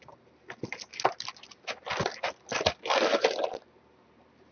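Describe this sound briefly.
A cardboard trading-card box being opened by hand and its foil-wrapped packs handled: scattered clicks and taps.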